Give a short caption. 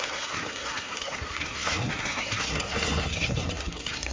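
Domestic ducks calling.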